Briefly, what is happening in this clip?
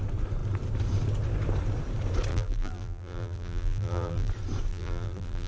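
Mountain bike descending a leaf-covered dirt singletrack, heard from a helmet-mounted camera: a heavy low rumble of wind on the microphone, the tyres rolling over dirt and leaves, and frequent rattles and knocks from the bike over bumps.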